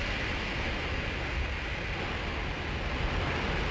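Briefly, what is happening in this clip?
Heavy storm surf crashing against rocky sea cliffs: a loud, steady rush of breaking water and spray with no pauses.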